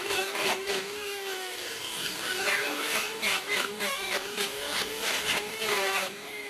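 Angle grinder with a sanding disc sanding a wooden chair leg: a steady motor whine broken by repeated rasping bursts as the disc bites the wood. Near the end the rasping stops and the whine falls away as the motor winds down.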